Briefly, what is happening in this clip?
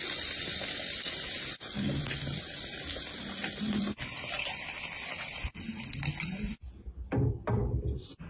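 A steady watery hiss, broken by scattered clicks and knocks, for most of the time.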